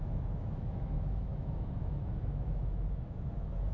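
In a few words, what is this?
truck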